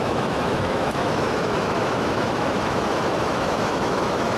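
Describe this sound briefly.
Ocean surf: waves breaking and washing in, a steady rush that carries on without a break.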